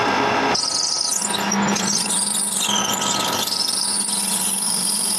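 Metal lathe running with a steady motor hum while a twist drill cuts into a steel bar, giving a high-pitched, wavering squeal that starts abruptly about a second in.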